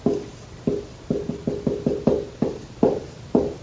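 Dry-erase marker writing on a whiteboard: a quick run of short strokes, each with a faint squeak.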